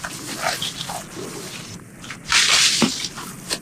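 Apple-tree leaves and branches rustling as an apple is pulled off the tree. A sharp snap comes about two and a half seconds in, followed by half a second of rustling.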